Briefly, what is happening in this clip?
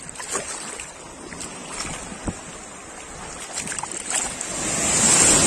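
Choppy Black Sea waves washing and splashing around a swimmer at the water's surface.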